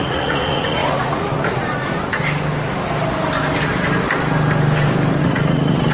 Itsara nuphap, Khwaeng Chakkrawat, Khet Samphanthawong, Krung Thep Maha Nakhon, Thailand - Bangkok Chinatown chinese opera on the street
on the street, people around, a market stand - chinese opera cd being sold